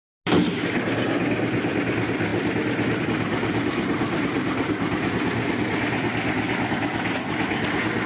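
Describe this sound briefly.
Portable concrete mixer with lift hopper running steadily.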